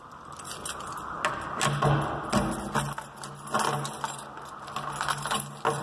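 A bunch of keys jangling on a key ring, with sharp clicks and scrapes as a key is worked in a door lock.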